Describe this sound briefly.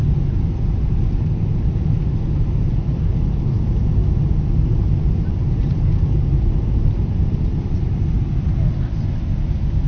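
Steady low rumble inside the cabin of a Boeing 777-300ER airliner: engine and airflow noise heard from the passenger seat as the plane comes in to land.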